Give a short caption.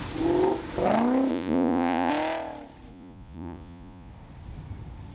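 BMW E39 M5's straight-piped V8 heard from inside the cabin while driving, its pitch rising and falling with the throttle.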